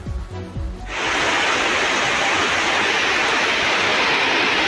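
Heavy rain pouring down, a loud steady hiss that cuts in abruptly about a second in.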